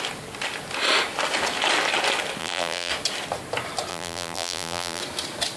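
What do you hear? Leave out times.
Border terrier puppy's claws clicking and skittering on a wooden floor.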